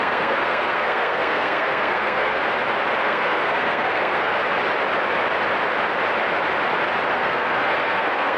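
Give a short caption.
Steady rushing of a stream running over rocks, with two brief dips in level.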